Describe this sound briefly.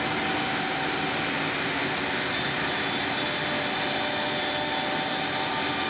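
Woodmaster CNC router spindles running and routing slots into a wooden door panel: a steady whine over dense cutting noise that goes on without a break.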